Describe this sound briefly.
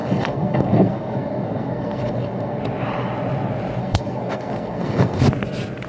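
Handling noise of a phone being moved about: rubbing over a steady low hum, with a few sharp knocks.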